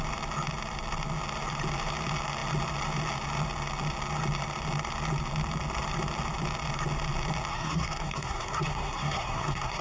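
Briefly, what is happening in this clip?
Steady engine and tyre drone heard inside a four-wheel drive's cabin while it drives on a wet dirt road, with scattered light ticks over it.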